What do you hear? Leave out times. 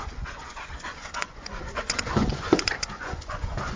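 Two small dogs playing together, a busy run of many short, sharp sounds in quick irregular succession.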